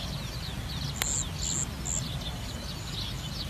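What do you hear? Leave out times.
Many small birds chirping in short, quick falling notes over a steady low rumble.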